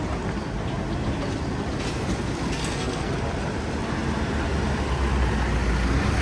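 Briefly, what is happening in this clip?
A van drives up and passes close by over steady street traffic.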